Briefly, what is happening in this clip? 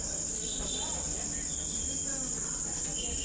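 Crickets trilling steadily in the background, a continuous high-pitched sound.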